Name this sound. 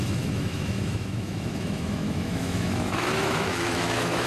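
motorcycle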